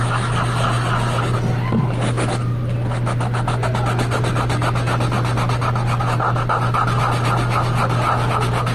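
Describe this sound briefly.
Colored pencil scratching back and forth on coloring-book paper in quick, continuous shading strokes, pausing briefly a few times. A steady low hum runs underneath.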